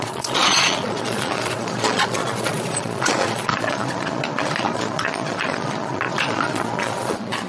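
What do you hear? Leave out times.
Kitchen packing clatter: repeated sharp clicks and knocks of plastic food boxes and lids being handled.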